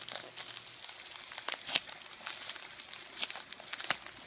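White plastic bubble mailer crinkling and crackling as it is handled and torn open, with scattered sharp crackles, the loudest about two and four seconds in.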